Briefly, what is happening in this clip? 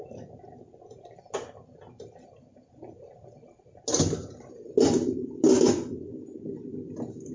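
Kitchen handling sounds: a spoon clinking against a glass jar and a stainless steel pan, with a few light clicks early and sharper knocks later.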